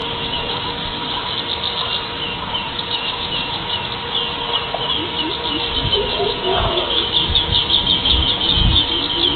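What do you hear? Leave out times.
Dusk forest ambience: a continuous chorus of rapid high chirping and trilling from insects and birds. A faint steady hum lies underneath.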